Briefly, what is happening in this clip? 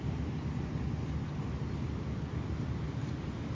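Steady low outdoor rumble with a faint underlying hum.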